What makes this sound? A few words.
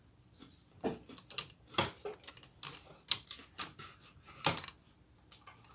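abacus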